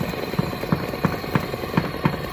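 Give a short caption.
Axial SCX6 radio-controlled crawler carrying a toy dump-truck body and a rider over asphalt: its electric motor and gear drivetrain whir steadily with a fast pulsing buzz and tyre rumble.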